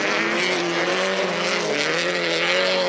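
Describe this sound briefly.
Several folkrace cars racing on a gravel track, their engines revving up and down as they accelerate and lift through the corners, over the noise of tyres on gravel.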